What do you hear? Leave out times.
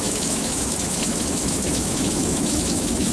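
Steady heavy rain with many individual drops ticking, under rolling thunder.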